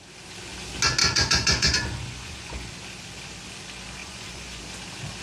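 A quick rattle of about eight sharp clicks, about half a second in, like kitchenware or a handled phone, over a steady hiss of kitchen room noise.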